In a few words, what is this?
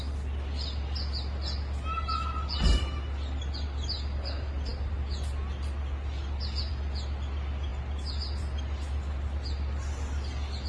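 songbird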